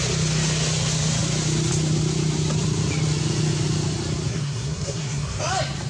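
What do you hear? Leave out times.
Steady low hum of an engine running.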